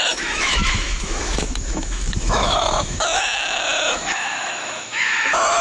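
Scarlet macaw giving harsh, raucous screeches in three bouts: at the very start, about three seconds in, and near the end. These are the defensive calls of a nesting adult at a climber close to its nest.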